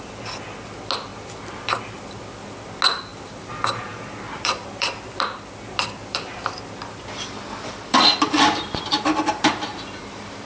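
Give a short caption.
Miniature aluminium pots and small kitchen utensils clinking and tapping.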